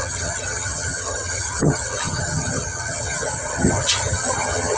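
Steady hiss and low hum of machine-shop background noise, with two dull thumps about two seconds apart and a faint tick just after the second.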